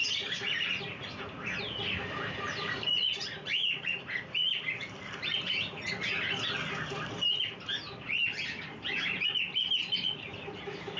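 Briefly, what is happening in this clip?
A flock of caged pet birds chirping and squawking continuously, with many short, high calls overlapping.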